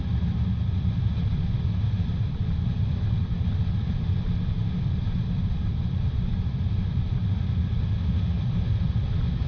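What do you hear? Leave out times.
Steady low rumble of road, tyre and engine noise inside a car's cabin while cruising on a paved highway.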